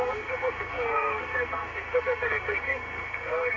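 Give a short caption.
A man's voice received over a CB radio on lower sideband, coming thin and narrow-band from the set's speaker, with a steady high tone running underneath.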